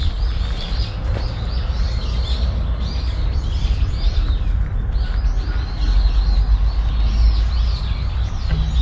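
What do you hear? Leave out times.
Small birds chirping and twittering continuously, with footsteps crunching through dry fallen leaves and a steady low rumble underneath.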